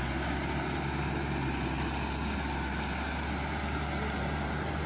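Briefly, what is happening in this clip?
A vehicle engine running at a steady speed: a low, even drone that holds its pitch.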